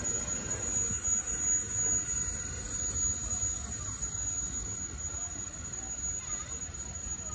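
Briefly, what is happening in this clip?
Steam road roller passing.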